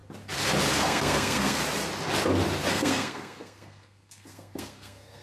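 A door being handled: rattling and knocking for about three seconds, then a single sharp click near the end.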